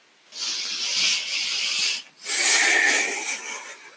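A person breathing audibly close to the microphone: two long, airy breaths of about a second and a half each, the second louder.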